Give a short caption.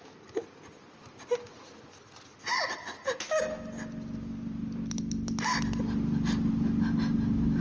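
A young woman sobbing, with gasping breaths and short broken whimpers at irregular intervals.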